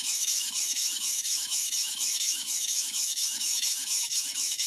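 Stainless steel Henckels santoku blade stroked back and forth on a sharpening stone: even, repeated scraping strokes with a strong hiss. The heel of the edge is being ground to remove a small chip.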